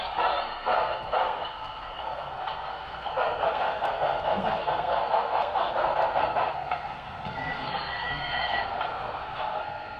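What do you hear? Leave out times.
HO-scale model train running on the layout, its sound played through a small onboard speaker.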